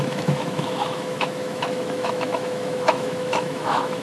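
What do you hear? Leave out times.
Light scattered clicks of handling close to the microphone.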